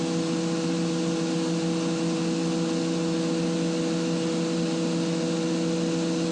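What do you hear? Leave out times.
An Atlas Copco GA160 oil-injected rotary screw air compressor runs with a steady hum made of several fixed tones. It is in its unloaded state, with outlet pressure falling from about 8 to 7 bar.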